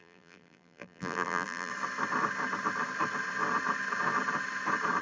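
A click about half a second in, then a 24-volt e-bike gear reduction motor starts and runs steadily with no load at 24 volts, a loud whine with a fast gear rattle. It is obnoxiously loud, which the owner puts down to the gears.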